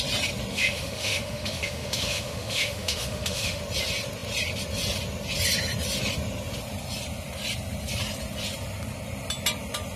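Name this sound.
spatula stirring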